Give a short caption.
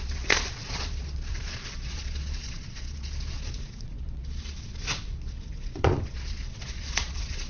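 Plastic bubble wrap crinkling and rustling as it is pulled apart by hand, with about half a dozen sharper crackles along the way.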